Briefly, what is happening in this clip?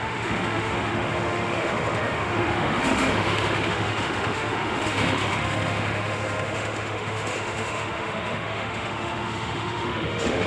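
Sonalika tractor's diesel engine running steadily under load, driving a thresher through its PTO shaft, with the threshing drum running.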